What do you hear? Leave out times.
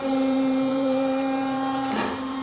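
Locatelli Monomatik TP2 machine running.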